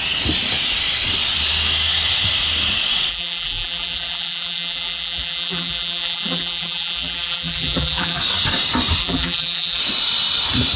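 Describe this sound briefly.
A steady high hiss runs throughout.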